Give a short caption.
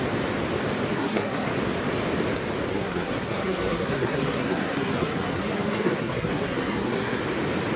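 A steady, even rushing noise that holds at one level throughout.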